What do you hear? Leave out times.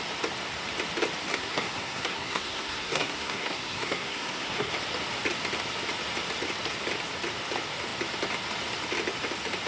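Steady rain falling, with many close drops ticking irregularly on a hard surface. No thunder is heard.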